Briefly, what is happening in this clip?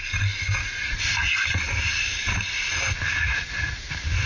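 Waterfall rapids rushing, a steady roar of water.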